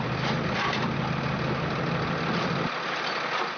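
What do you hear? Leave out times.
Garbage truck engine running with its deep drone as the automated side-loading arm lifts, tips and lowers waste carts. Clattering knocks come from the carts and trash dropping into the hopper.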